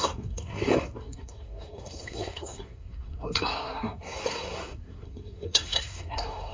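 Two people eating momo and thukpa noodle soup: chewing, with light clinks of metal spoons against china bowls and plates, in a string of short bursts.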